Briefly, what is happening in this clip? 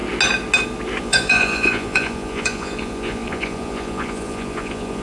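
Metal spoon scraping and clinking against a ceramic plate while scooping up corned beef hash.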